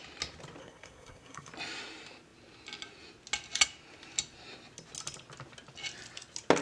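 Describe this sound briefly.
Irregular metal clicks and clinks of a sight pusher tool being worked on a Smith & Wesson M&P Shield pistol slide.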